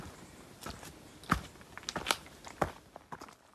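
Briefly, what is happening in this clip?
A hiker's footsteps on a rocky forest trail: irregular soft crunches and knocks.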